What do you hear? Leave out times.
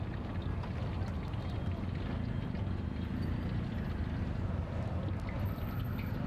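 Steady street noise: a low, engine-like rumble with scattered small clicks and clatter.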